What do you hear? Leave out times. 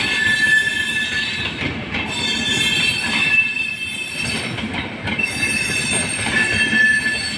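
LHB passenger coaches rolling past as the train arrives at a station, their steel wheels screeching shrilly on the rails.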